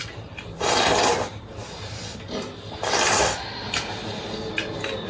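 A person slurping broth from a bowl: three long, noisy slurps, about half a second in, around two and a half seconds in and near the end. The first is the loudest.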